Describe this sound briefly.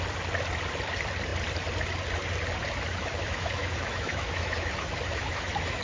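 Shallow stream water running over and between rocks, a steady rush of flowing water.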